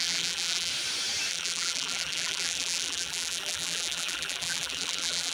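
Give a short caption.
Loud DJ sound-system stacks on tractor trailers, heard as a steady, hiss-like roar with no clear beat or tune.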